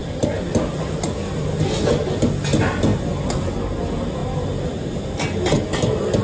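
A slotted metal spoon scraping and clinking irregularly against a steel karahi wok as chicken karahi is stirred, over a steady sizzle and the noise of the gas burner.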